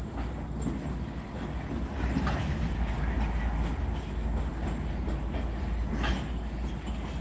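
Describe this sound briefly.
A consist of BNSF diesel-electric locomotives rolling slowly past, a deep steady rumble with wheels clicking over rail joints now and then.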